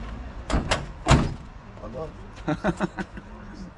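Sheet-metal knocks from the bonnet of a 1985 BMW 3 Series (E30) as it is pushed and tugged at the front: three knocks in quick succession, the last the loudest.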